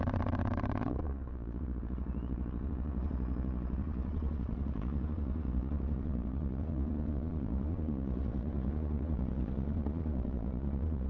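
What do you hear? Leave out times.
Royal Enfield Continental GT 650's 648 cc parallel-twin engine running steadily under a riding motorcycle.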